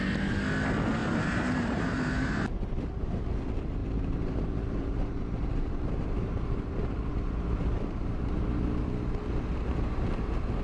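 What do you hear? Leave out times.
Motorcycle engine running at highway cruising speed, its note drifting slowly up and down, under heavy wind rush on the helmet-camera microphone.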